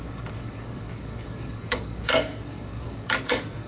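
Calibration object and its plates being handled and snapped onto the magnetic mounts inside a 3Shape D2000 dental scanner: a faint click, then a louder clack about two seconds in, and two quick sharp clicks near the end, over a low steady hum.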